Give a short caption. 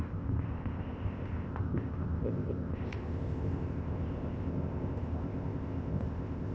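Steady road noise inside a car's cabin as it drives along a highway: a low drone with a faint steady hum above it and a few faint ticks.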